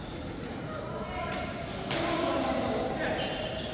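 Badminton racket striking a shuttlecock, a sharp smack about two seconds in after a fainter hit, ringing in the large hall, over background voices.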